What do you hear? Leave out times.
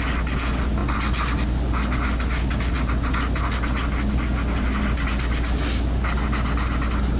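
Promarker alcohol marker nib rubbing over card in many short, repeated colouring strokes: a faint, scratchy hiss.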